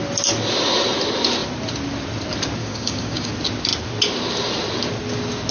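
Eggshell crackling and clicking as it is peeled off a hard-boiled egg, small pieces of shell dropping into a bowl. Two sharp clicks about half a second in are the loudest, followed by scattered lighter ticks.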